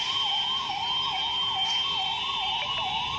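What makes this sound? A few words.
siren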